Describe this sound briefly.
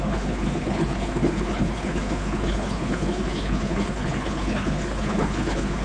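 Water running and trickling in an indoor koi tank, with a steady low hum underneath.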